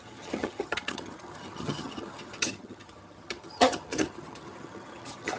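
Metal alligator clamps of a battery tester clicking and clattering as they are handled and clipped onto a car battery's terminals: a few scattered clicks and knocks in small clusters.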